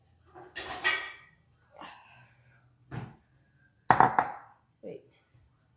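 Dishes and cutlery being handled while cereal is made: a few separate knocks and clinks of a bowl and spoon, the loudest and most ringing about three and a half seconds in.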